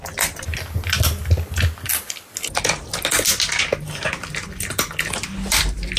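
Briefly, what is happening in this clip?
Toy poodle crunching and chewing a hard dog cookie, a quick irregular run of crisp clicks and cracks.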